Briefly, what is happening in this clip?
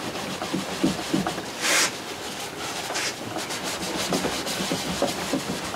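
Cloth rubbing along an acoustic guitar's fingerboard, wiping fretboard oil in and off: faint, uneven rubbing with a few light knocks.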